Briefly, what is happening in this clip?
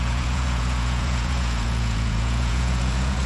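Tractor engine running steadily close by, its pitch dipping slightly and recovering now and then.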